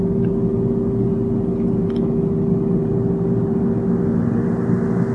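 Steady low room hum with a faint steady tone running under it, and a couple of faint ticks.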